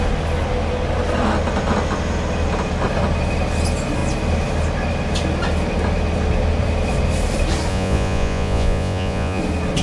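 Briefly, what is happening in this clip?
Nagoya subway 5050-series train with Toshiba GTO-VVVF traction equipment running, heard from inside the car: a steady low rumble of wheels on rail with a steady mid-pitched tone and scattered clicks from rail joints.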